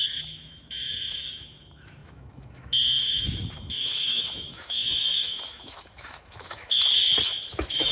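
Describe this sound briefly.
System Sensor L-series fire alarm horns sounding the temporal-three evacuation pattern.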